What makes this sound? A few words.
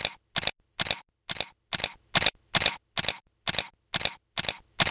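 camera shutter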